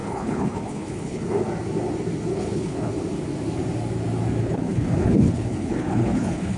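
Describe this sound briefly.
Twin-engine jet airliner climbing out after takeoff, its engines a steady low rumble that slowly builds.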